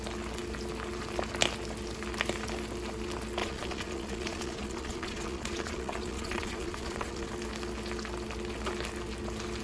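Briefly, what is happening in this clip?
Eggs and hot-sauce marinade frying in a nonstick pan: a steady sizzle and bubbling with scattered pops and crackles.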